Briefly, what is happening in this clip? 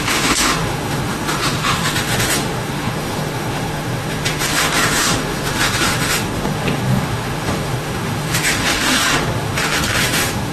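Vegetable peeler scraping thin ribbons off a courgette.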